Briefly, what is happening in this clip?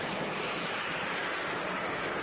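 Steady loud rushing roar from a steam train, with no clear beat.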